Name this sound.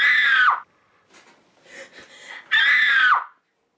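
girl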